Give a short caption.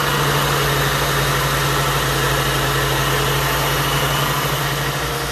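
Scattered light clicks and knocks of a metal C-clamp and wooden handle pieces being handled.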